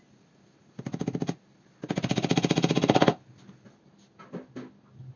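A power screwdriver driving screws into a particleboard cabinet panel: two bursts of fast, even rattling clicks, a short one about half a second in and a longer one lasting over a second, then a few light knocks.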